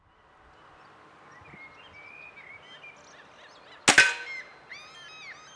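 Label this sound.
air rifle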